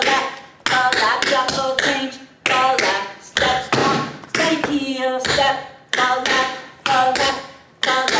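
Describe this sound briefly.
Metal taps on tap shoes striking a hard floor, dancing the buffalo time step in a steady repeating rhythm of quick clusters of strikes. Each strike is a sharp click with a short metallic ring.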